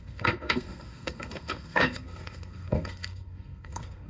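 Oracle cards being handled and knocked down on a tabletop: a few soft clicks, then two sharp taps about two and three seconds in, the first the loudest.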